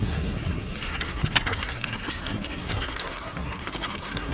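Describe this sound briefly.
Mountain bike descending a rough, gravelly trail at speed: a constant rumble of wind buffeting the camera microphone, with a continual clatter and rattle of tyres, chain and frame over stones.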